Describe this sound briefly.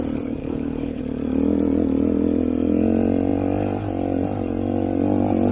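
Sherco 3.0i F single-cylinder four-stroke enduro engine heard from on the bike while riding a dirt trail, the pitch rising and falling with the throttle.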